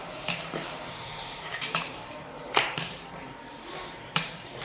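Plastic spatula stirring and folding a thick yogurt mixture of potatoes and bhallas in a plastic bowl: soft wet squelching with a few sharp knocks of the spatula against the bowl, the loudest nearly three seconds in.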